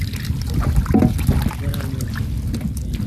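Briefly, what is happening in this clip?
Small freshly netted fish and shrimp flapping and pattering on a wet net, over a steady low rumble.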